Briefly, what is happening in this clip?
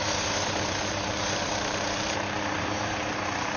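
MQ-8B Fire Scout unmanned helicopter's turboshaft engine and rotor running at flight power, a steady engine drone with a few level low tones over a broad rush of rotor wash and wind.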